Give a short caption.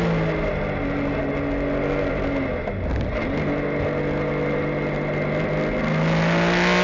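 Porsche 996 GT3 Cup race car's flat-six engine, heard loud from inside the cockpit at racing speed. Its pitch climbs under throttle and drops at each gear change or lift for braking, several times over.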